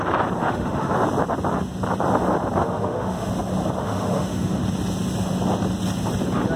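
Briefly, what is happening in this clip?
Motorboat underway at speed: the steady hum of its engine under the rush of water along the hull and wind buffeting the microphone.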